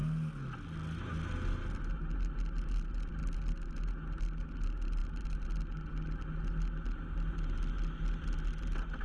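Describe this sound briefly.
Honda NT700V Deauville's V-twin engine under way, its note rising and falling with throttle and gear changes, mixed with low wind rumble.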